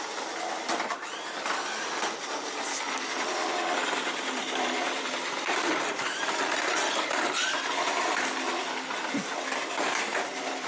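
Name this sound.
robot motor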